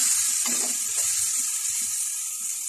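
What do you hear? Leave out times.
Chopped onions, tomatoes and spices sizzling in hot oil in a kadai, with a metal spatula scraping and stirring them in repeated strokes.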